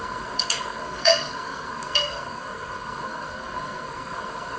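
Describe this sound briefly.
Table knives, a spoon and a glass jam jar clicking and knocking against a wooden cutting board and worktop while bread is spread.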